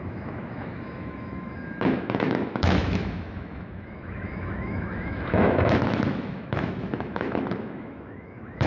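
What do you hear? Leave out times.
Aerial fireworks shells bursting in a display.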